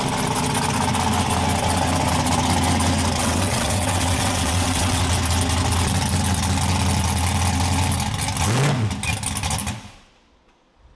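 Fox-body Mustang drag car's engine running steadily at low speed as the car rolls, with one quick rev blip about eight and a half seconds in, then the sound drops away.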